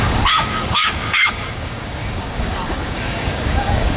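A small dog yipping four times in quick succession, about half a second apart, in the first second and a half.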